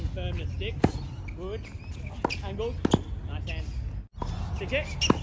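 Tennis ball struck with rackets and bouncing on a hard court during a volley rally: several sharp pocks spaced irregularly, a second or so apart, with voices in the background.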